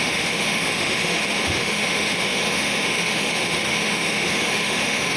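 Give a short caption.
Countertop blender running steadily, pureeing chickpeas into hummus.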